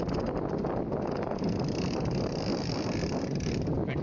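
Fishing reel being cranked: rapid ratchet clicking for the first second or so, then a thinner steady whir, over a steady low rumble.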